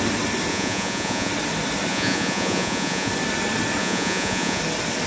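A 500 LPH reverse osmosis water plant running: the steady hum and hiss of its pump motor, with a faint high whine held throughout.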